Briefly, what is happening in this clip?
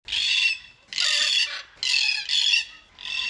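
Cockatoo screeching.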